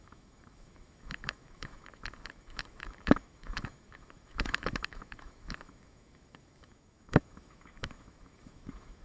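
Irregular sharp clicks, rattles and knocks of a mountain bike and its mounted action camera jolting over rough grassy ground on a descent. They are bunched in the middle, with the loudest single knocks about a third of the way in and about three quarters of the way in.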